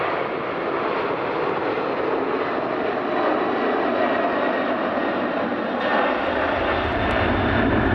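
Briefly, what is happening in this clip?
A McDonnell Douglas MD-11's three GE CF6-80C2 turbofan engines at climb power as the airliner climbs away.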